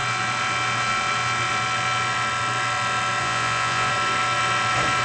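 LG system air conditioner running: a steady electrical and mechanical hum with a thin high whine held through it, unchanging throughout.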